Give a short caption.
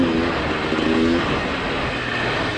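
Dirt bike engine under hard riding, its note rising and falling again and again as the throttle is opened and closed.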